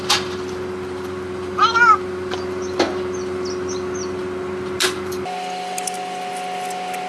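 One sharp pellet rifle shot about four and a half seconds in, with no bang from the homemade potassium perchlorate, carbon and sulfur target mix, which fails to detonate. Before the shot come a few small handling clicks and a short wavering animal call.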